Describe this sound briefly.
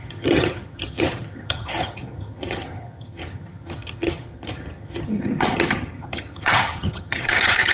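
Close-up chewing and crunching of dry edible clay chunks.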